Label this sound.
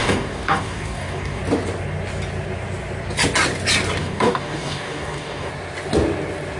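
spatula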